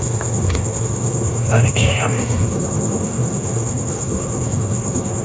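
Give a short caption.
Insects trilling in a steady, shrill, high-pitched chorus that does not let up.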